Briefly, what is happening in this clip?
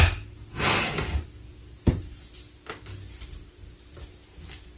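A spatula spreading thick cake batter in a glass baking dish: soft scraping with three sharp knocks against the dish.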